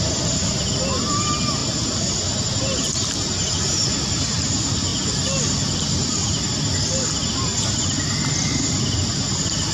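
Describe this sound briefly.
Steady high drone of insects in the trees.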